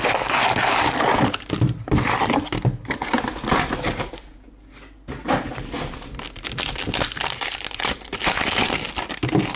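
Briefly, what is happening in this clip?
Foil wrappers of Panini Prizm Breakaway trading-card packs crinkling and tearing as packs are handled and ripped open.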